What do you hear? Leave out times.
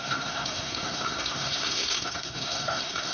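Chopped onions frying in hot oil in a clay pot, a steady sizzling hiss.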